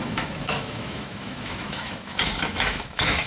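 A small sheet-metal electrical box and its old wiring being handled and pried open by hand: rustling and scraping, then a quick run of sharp metallic clicks and knocks in the second half.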